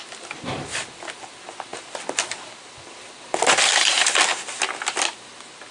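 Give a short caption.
Paper lining of a shoebox crinkling as a pair of sneakers is handled on it, in three bursts of rustling with small clicks and taps between and after.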